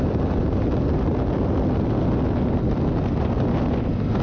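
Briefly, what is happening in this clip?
Motorcycle engine running while riding, its note drifting slowly up and down, nearly buried under loud, steady wind noise on the microphone.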